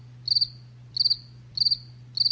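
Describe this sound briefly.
A cricket chirping.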